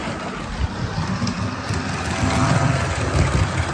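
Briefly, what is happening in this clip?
Model HST trains running on the layout's track: a small motor's hum with wheels clicking over the rail joints.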